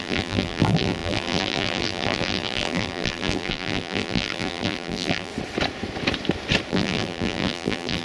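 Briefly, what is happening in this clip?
Footsteps crunching on the loose stone ballast of a railway track, a steady walking rhythm of sharp gravelly steps.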